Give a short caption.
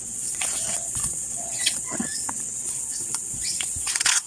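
Clear plastic wrapping around shampoo bottles rustling and crinkling in a few short bursts as it is handled.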